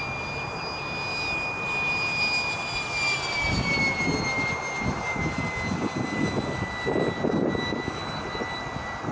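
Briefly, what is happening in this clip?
High whine of an RC electric ducted-fan jet (Tamjets TJ80SE fan on a Neu 1509 motor, spinning about 53,000 rpm) in flight.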